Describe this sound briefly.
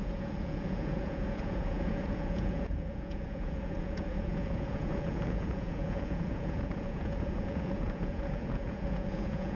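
Constant wind rush over the microphone of an action camera on a moving road bike, mixed with the hiss of tyres on a wet road and a steady hum underneath.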